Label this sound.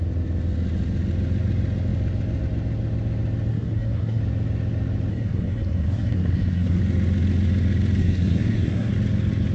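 diesel locomotive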